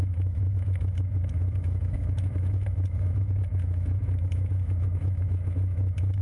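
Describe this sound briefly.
Steady loud low rumble of road vibration and wind on a bicycle's seat-post-mounted action camera while riding, with small knocks from bumps in the path.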